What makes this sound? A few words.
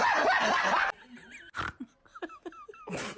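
laughter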